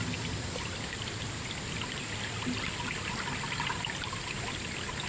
Sounds of turbulent water flowing through a tree branch as wind gusts alternately lift it and blow it back into the river channel.